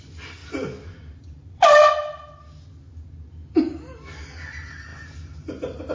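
A handheld air horn sounds one short, loud blast about one and a half seconds in, starting abruptly on a steady pitch and then dying away.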